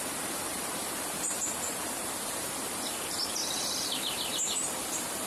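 Shallow river running over stones, a steady rush of water. A small songbird sings above it: two short high notes about a second in, then a longer phrase from about two and a half seconds in that ends in a quick run of five notes.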